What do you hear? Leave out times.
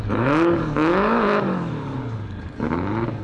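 Drag race car engines revved in repeated short throttle blips.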